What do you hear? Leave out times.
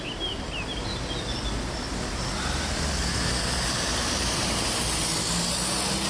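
Steady city road traffic with one vehicle passing close by.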